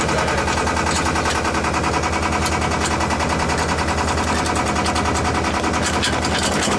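A sailboat's auxiliary engine running steadily, a low drone with a rapid, even beat.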